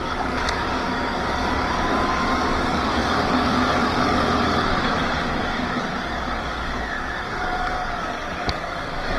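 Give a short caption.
Go-kart motor heard from a camera mounted on the kart, driven hard in a race, its pitch rising and falling with the throttle.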